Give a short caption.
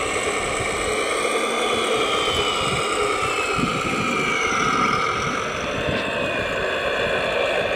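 Electric gear motors of a large remote-control Volvo A45G model dump truck whining steadily.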